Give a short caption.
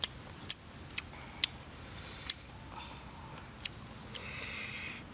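Several sharp clicks at irregular intervals as hard cooked snail shells knock together and are picked at.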